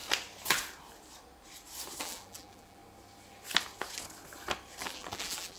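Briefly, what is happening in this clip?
Sheets of paper board-game play money being handled: irregular rustling and crinkling, broken by sharp paper crackles and clicks.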